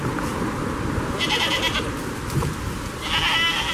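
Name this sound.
goat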